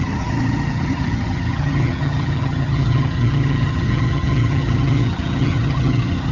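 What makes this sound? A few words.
motorcycle engine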